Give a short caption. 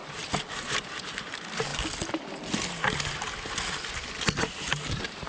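Grass and shrub branches brushing and scraping against the camera as it pushes through dense brush, an irregular crackling rustle, over the steady rush of a river.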